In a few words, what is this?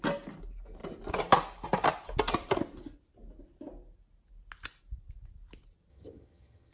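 plastic packaging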